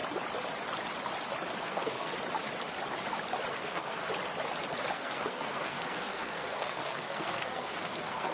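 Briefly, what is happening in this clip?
Steady, even hiss like running water.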